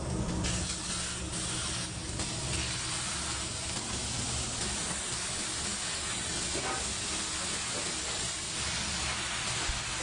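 Raw burger patties sizzling on a hot oiled steel griddle: a steady hiss.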